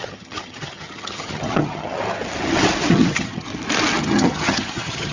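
Plastic packaging bag crinkling and rustling as a wrapped upright carpet cleaner is pulled out of a cardboard box, with one sharp knock about one and a half seconds in.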